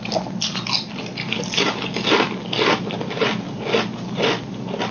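Crunchy chips being bitten and chewed, a crisp crunch about twice a second.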